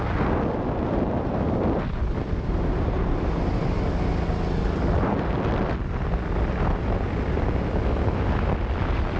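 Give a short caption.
12 hp go-kart engine running hard close to the camera, its pitch rising and falling with the throttle, mixed with wind buffeting on the microphone.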